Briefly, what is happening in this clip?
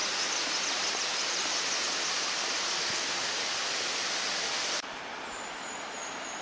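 Steady, even rushing noise outdoors.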